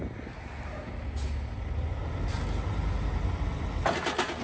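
Loaded log truck's diesel engine idling with a steady low rumble, with a few sharp crackling bursts near the end.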